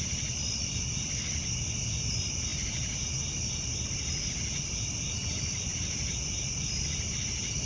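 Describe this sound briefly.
Insects chirping steadily in a continuous high trill with a faint regular pulsing, over a low steady rumble.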